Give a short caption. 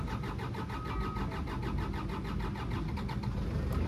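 Still forklift engine being cranked on the starter with a rapid, even beat.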